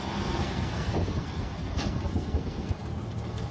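Motorcycle tuk-tuk's small engine running steadily while under way, with road noise from the dirt road, heard from the passenger seat. There is one brief knock about two seconds in.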